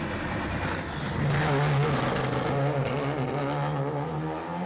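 Rally car engine running hard as the car passes close, loudest about one and a half seconds in, its note held steady and then rising near the end as it accelerates away.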